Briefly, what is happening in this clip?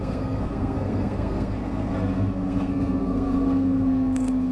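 Scania DSC11 diesel engine and Voith D864 automatic gearbox of a Scania CN113 city bus, heard from inside the bus.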